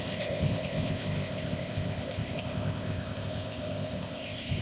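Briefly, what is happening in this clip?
Kubota combine harvester's diesel engine running steadily as it cuts rice, a wavering high whine riding over the engine hum.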